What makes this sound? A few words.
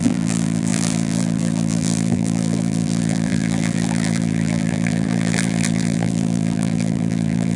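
engine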